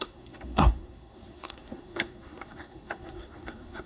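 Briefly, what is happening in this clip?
Fishing tackle being handled at a seat box.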